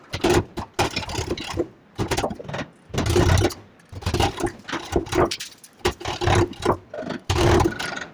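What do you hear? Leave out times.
Wood chisel cutting and scraping a lock mortise into the edge of a wooden door: irregular scrapes and knocks.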